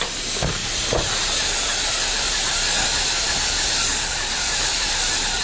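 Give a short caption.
Paint spray gun spraying the siding.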